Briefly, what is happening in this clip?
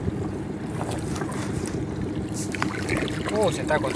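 Wind on the microphone over open water aboard a small boat, with a faint steady low hum underneath and a few light knocks of handling.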